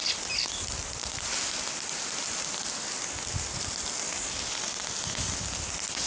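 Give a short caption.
Steaks sizzling on a wire grill over hot charcoal, with steady crackling throughout. Three louder hissing bursts come as meat meets the hot grate.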